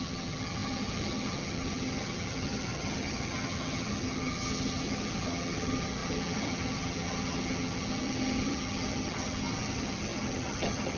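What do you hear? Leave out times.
Electric local train at a station.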